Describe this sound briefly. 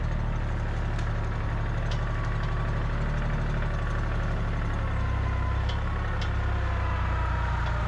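Kubota compact tractor's diesel engine running steadily while working, its higher tones wavering slightly as the load changes, with a few short sharp clicks.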